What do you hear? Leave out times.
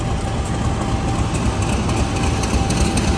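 Class 50 diesel locomotive running past at close range, its English Electric 16-cylinder diesel engine giving a steady, heavy rumble.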